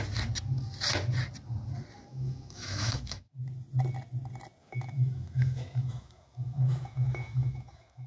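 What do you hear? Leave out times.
Kitchen knife cutting a peeled apple on a cutting board.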